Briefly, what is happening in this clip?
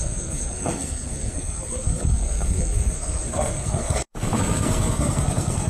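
A steady high insect drone over a low rumble.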